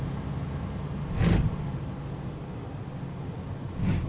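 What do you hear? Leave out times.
Isuzu truck's engine and road noise heard from inside the cab while cruising, a steady low hum.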